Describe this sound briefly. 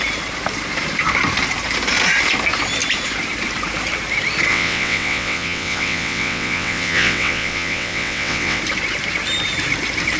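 Open-sea ambience on a fishing boat: a steady hiss of wind and water with waves lapping, broken by a few short knocks or splashes. Faint, short high chirps come through now and then.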